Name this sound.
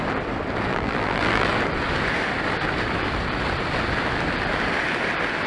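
motorcycle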